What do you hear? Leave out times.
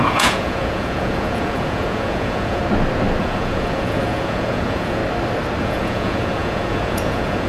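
Small metal parts clinking and tapping: screws, a metal bracket and the inverter's finned metal case being handled and fitted back together. The clicks come in scattered clusters, with quiet stretches between them.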